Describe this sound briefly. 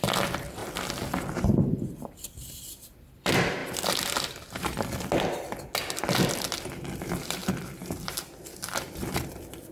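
Blocks of gym chalk being crushed and crumbled in bare hands: irregular bursts of dry crunching and crumbling, with a few sharper cracks as pieces break off and short pauses between squeezes.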